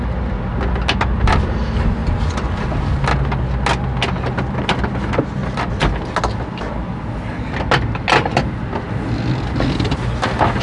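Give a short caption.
Plastic dash trim and cup-holder console panel of a Chevy Express van cab being worked loose and lifted out by hand, with many sharp clicks, knocks and rattles.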